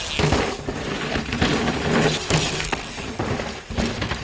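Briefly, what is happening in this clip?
YT Jeffsy trail mountain bike riding over a dry dirt trail strewn with dead bracken and twigs. The tyres crunch and skid through the debris, with sharp knocks and rattles from the bike at irregular moments.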